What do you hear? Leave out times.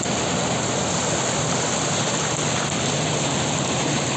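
Steady rush of muddy floodwater and surf where a flooded river runs into the sea.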